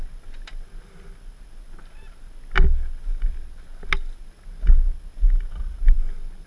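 Knocks and clunks, about half a dozen, the loudest about two and a half seconds in, over a low rumble. They come from a rider handling dirt bikes and riding gear, picked up close on a helmet-mounted camera.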